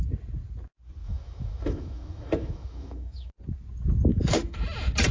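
Flap bar between the seats of a Pelican 500BR being worked by hand through its detents, giving several sharp clicks, the loudest near the end, over a low rumble.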